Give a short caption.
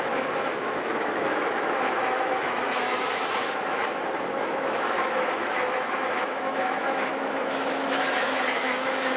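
Tractor-drawn JF 92Z10 forage harvester running steadily as it chops maize and blows it into a trailer, a constant machine drone with steady hum tones.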